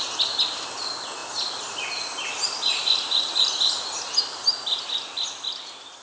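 Birds chirping in quick short notes over a steady hiss of outdoor ambience, fading out near the end.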